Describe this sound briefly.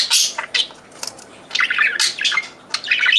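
Budgerigars chirping and chattering: a continuous run of short high chirps mixed with sharper squawks, with only brief pauses.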